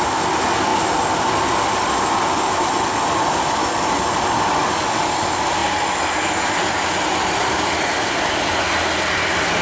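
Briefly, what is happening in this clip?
Airbus A330 freighter's jet engines during touchdown and rollout on the runway: a loud, steady jet noise.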